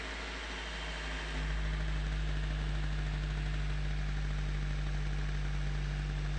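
Daihatsu Gran Max engine idling just after its first start following a rebuild with new pistons, piston rings and bearings. It runs steadily and smoothly, without the earlier rattle, and gets louder from about one and a half seconds in.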